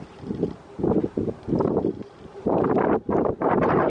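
Wind buffeting the microphone in irregular gusts, starting about a second in and growing stronger and more continuous near the end.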